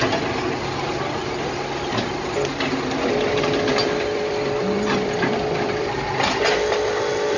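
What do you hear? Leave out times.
Electric drive motors of radio-controlled toy trucks whining steadily as they work in mud.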